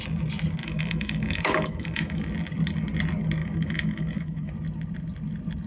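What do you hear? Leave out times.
Petrol dripping and trickling out of the opened float-chamber drain of a 50cc two-stroke scooter carburetor, heard as a patter of small irregular ticks over a steady low hum.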